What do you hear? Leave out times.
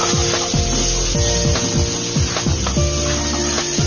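Yellow spice paste frying in oil in a non-stick wok, sizzling steadily while a wooden spatula stirs and scrapes it across the pan in many short strokes.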